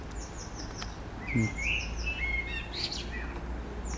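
Small garden songbirds singing. One repeats a quick phrase of about five high, falling notes several times, and a second bird adds lower chirps in the middle, over a low steady rumble.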